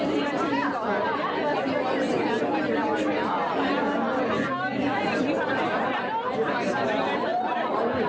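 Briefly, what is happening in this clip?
Chatter of many people talking at once: a steady hubbub of overlapping conversations in a lecture hall.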